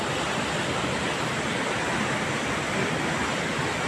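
Waterfall plunging into a rocky pool: a steady rush of falling water.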